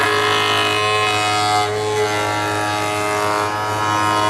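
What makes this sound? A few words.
router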